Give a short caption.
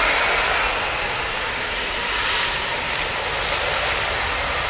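Boeing 767-200ER's twin jet engines running at taxi power as the airliner rolls onto the runway.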